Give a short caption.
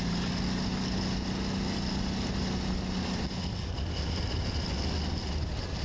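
Off-road buggy engine running hard while the buggy is driven across rough field ground, with a constant low rumble.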